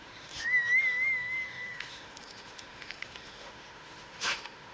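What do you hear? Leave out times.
Street dog howling.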